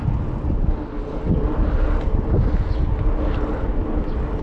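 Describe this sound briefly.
Wind buffeting the microphone with a heavy, uneven low rumble.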